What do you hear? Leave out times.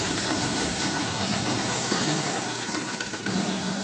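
Kubota DC70 rice combine harvester running close by: its diesel engine and threshing machinery give a loud, steady machine drone.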